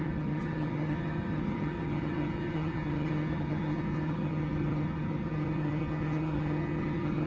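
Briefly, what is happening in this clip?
Jet airliner cabin noise during the climb after take-off: the engines and rushing air make a loud, steady drone with several held hum tones that do not change.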